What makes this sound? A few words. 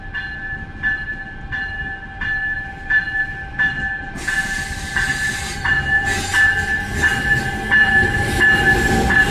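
train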